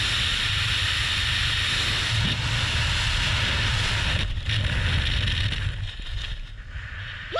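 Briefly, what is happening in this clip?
Freefall wind rushing over a skydiver's helmet-camera microphone.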